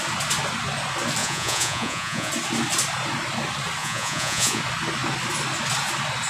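Thin Bible pages being leafed through, giving brief soft rustles and ticks, over a steady room hum.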